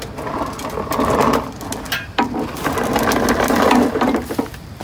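Plastic wheels of a push lawn mower rolling and rattling over concrete as the mower is pushed and turned, in two stretches with a few clicks.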